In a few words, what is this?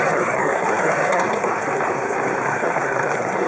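forklift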